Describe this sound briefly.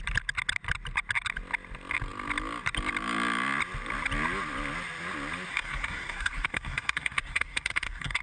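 Honda CRF250R single-cylinder four-stroke motocross engine revving up and falling back again and again as the bike is ridden hard around a dirt track, with short knocks and clicks over the bumps.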